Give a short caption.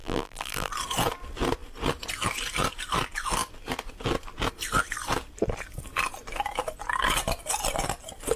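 Clear ice cubes being bitten and chewed: a continuous run of sharp, rapid crunches. Mixed in are cubes scraping and clinking against each other in a plastic tub as more are picked up.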